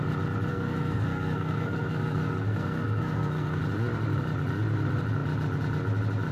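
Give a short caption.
Two-stroke snowmobile engine of a 2003 Ski-Doo MX Z Rev idling steadily in place just after a cold start, the freshly swapped-in motor running smoothly and smoking.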